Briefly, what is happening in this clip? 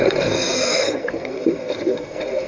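Scuba diver breathing through a regulator underwater.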